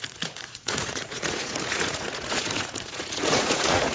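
Clear plastic packaging bag crinkling as it is cut open with scissors and pulled off a woven rope basket; a few faint snips and crackles at first, then dense crinkling from about a second in.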